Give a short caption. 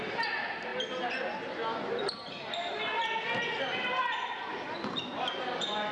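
Basketball dribbling and bouncing on a gym's hardwood floor during a game, with continuous spectator chatter and shouts echoing through the hall.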